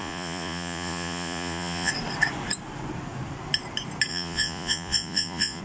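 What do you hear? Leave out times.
Metal fork clinking against a ceramic plate while stirring and tossing noodles.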